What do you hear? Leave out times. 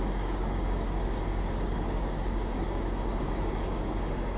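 Semi truck's diesel engine running steadily at low speed, heard from inside the cab as a constant low drone while the rig backs slowly.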